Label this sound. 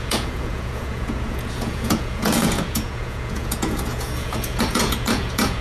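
clicks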